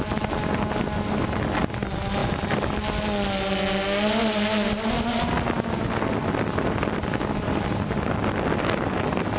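Multirotor drone's motors and propellers humming steadily, heard from the drone's own camera, with the pitch wavering up and down about three and a half seconds in as the motors adjust speed. Wind rushes over the microphone throughout.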